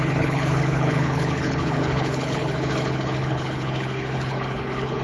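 Robinson light helicopter climbing away just after takeoff: a steady engine drone with fast rotor chop, slowly fading toward the end as it gains height and distance.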